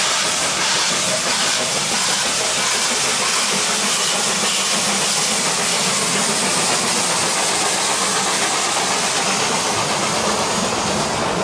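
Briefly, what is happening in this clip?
Narrow-gauge steam locomotive working a freight train uphill, with a dense steady hiss of steam and exhaust.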